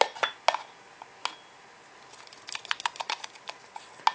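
A spatula scraping and tapping against a stainless steel stand-mixer bowl as whipped cream is scraped out into a glass container: a run of light clicks and taps, a few near the start and a denser cluster past halfway.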